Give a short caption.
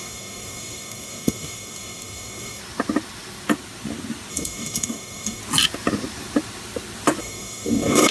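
Handling noise from a small hand-built circuit board being picked up and turned over in the fingers: scattered light clicks and taps.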